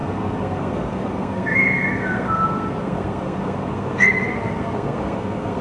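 Caged bulbul singing short whistled phrases: a three-note phrase stepping down in pitch about two seconds in, then a single clear whistled note with a sharp click at its start a couple of seconds later. A steady low hum runs underneath.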